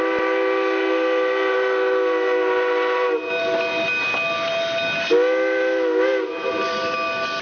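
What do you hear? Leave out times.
Steam locomotive chime whistle blowing a long chord.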